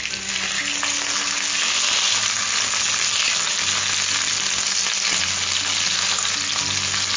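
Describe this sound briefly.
Salmon fillets sizzling steadily in hot oil in a non-stick frying pan, with light scrapes and taps of a spatula and spoon as the fillets are turned skin side up.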